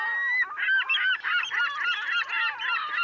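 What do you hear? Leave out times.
A flock of birds calling.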